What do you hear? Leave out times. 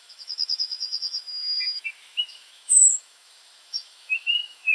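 Several songbirds singing in the morning, with overlapping chirps and short whistled phrases.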